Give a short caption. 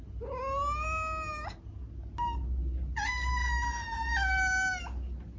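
A cat meowing in two long, drawn-out meows.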